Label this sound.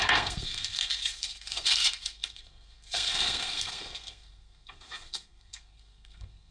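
knife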